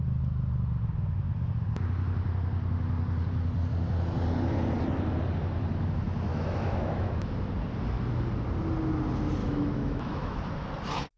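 Motorcycle engine running at a steady speed on the road, with road and wind noise on the onboard camera's microphone; it cuts off suddenly near the end.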